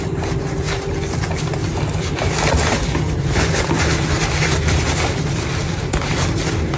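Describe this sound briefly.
Paper towel rustling and rubbing as excess dark wax is buffed off a resin robin figurine, with a couple of brief knocks.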